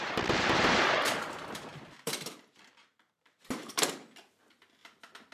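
Gunfire in a shootout: a dense burst of shots over the first couple of seconds that dies away, then two sharp single bangs, one a little past two seconds in and one about four seconds in.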